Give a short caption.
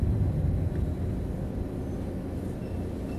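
Low rumble of road traffic.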